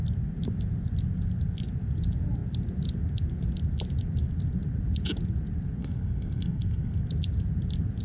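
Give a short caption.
Underwater sound picked up by a submerged camera: a steady low rumble of water.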